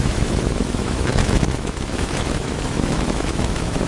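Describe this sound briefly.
Mitsubishi Lancer Evo II rally car's turbocharged four-cylinder engine driven hard on a gravel stage, heard inside the cabin, its note climbing and dropping as it goes through the gears. Gravel and road noise hiss throughout, with occasional sharp knocks from stones striking the car.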